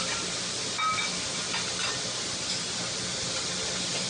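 Restaurant kitchen line: a steady low hum and faint frying sizzle, with a few sharp metallic clinks of pans and utensils. The loudest clink comes about a second in and rings briefly.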